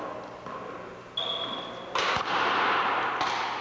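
One-wall handball play on a wooden gym floor: a short high squeak about one and a half seconds in, then from about two seconds a louder noisy stretch with a few sharp smacks of the ball.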